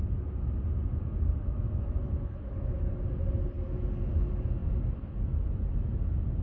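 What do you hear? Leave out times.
Steady road noise of a car cruising at highway speed, heard from inside the car: a constant low rumble of tyres and engine.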